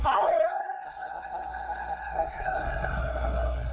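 A single long howl: it rises sharply at the start, then holds and slowly sinks in pitch as it fades, over a low hum.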